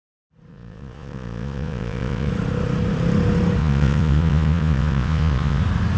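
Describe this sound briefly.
Road traffic at a level crossing: motorcycles and cars running past.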